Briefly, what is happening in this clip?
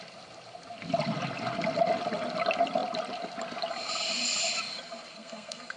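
Scuba diver breathing through a regulator underwater.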